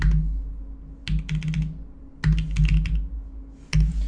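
Typing on a computer keyboard in four short bursts of rapid keystrokes, about a second apart.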